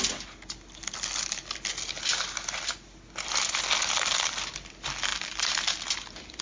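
Aluminum foil crinkling in irregular bursts under hands pressing a fried tortilla down onto ground beef.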